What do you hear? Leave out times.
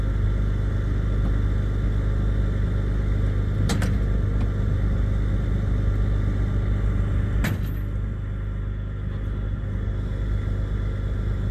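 Heavy wrecker tow truck's diesel engine running steadily while its line pulls on a wrecked delivery truck. A handful of sharp clicks or knocks come at irregular moments.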